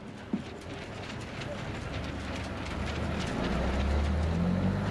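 Large vehicle engine, most likely the departing tour bus, running with a low rumble that grows louder from about two seconds in, with scattered sharp clicks.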